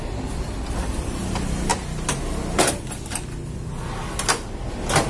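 Sharp plastic and metal clicks and knocks from the opened Canon photocopier's fuser and pull-out paper-transport drawer as they are handled and refitted, a handful of separate knocks over a low steady hum.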